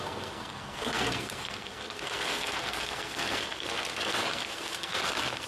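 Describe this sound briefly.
Rain beating down on a plastic tarp.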